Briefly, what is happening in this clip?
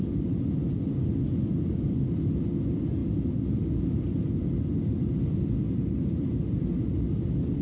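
Jet airliner cabin noise in flight: a steady low rumble of engine and rushing air heard from a window seat.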